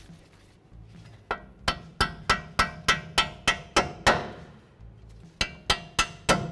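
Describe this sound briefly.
Hammer striking the strut-to-steering-knuckle bolts to drive them out, sharp metal-on-metal blows with a ringing tone.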